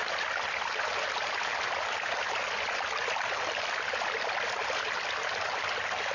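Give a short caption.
Steady sound of running water, an even hiss with a fine crackle.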